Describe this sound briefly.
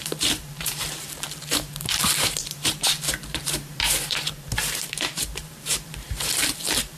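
Thick clear slime, coloured red with mixed-in makeup and glitter, being poked, pressed and squeezed by hand.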